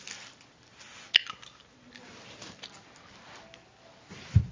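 Candy wrappers crinkling as they are handled, with a sharp click about one and a half seconds in and a single dull thump near the end.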